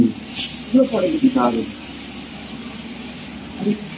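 A woman speaks in two short phrases in the first two seconds, with a brief hiss about half a second in. A steady low hiss runs underneath and carries on alone for the last two seconds.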